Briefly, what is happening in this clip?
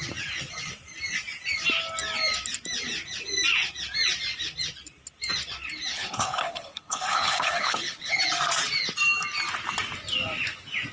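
Small birds chirping over and over in short, quick calls.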